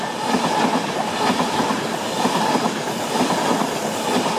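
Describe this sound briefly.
InterCity 225 express (Class 91 electric locomotive with Mark 4 coaches) running fast through a station: rushing wheel-and-rail noise with the clickety-clack of the wheels over the rail joints.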